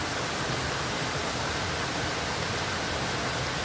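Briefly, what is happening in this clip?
Steady rushing of flowing water, an even hiss that holds one level throughout with no breaks or distinct events.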